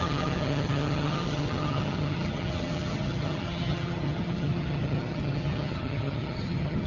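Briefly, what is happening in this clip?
Twin-engine jet airliner passing overhead: a steady engine roar with a faint whine in it, slowly fading as the plane flies away.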